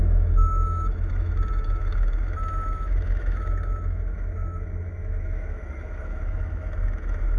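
Backup alarm of a reversing Cat wheeled skid steer beeping about once a second, stopping about four and a half seconds in, over the steady running of its diesel engine.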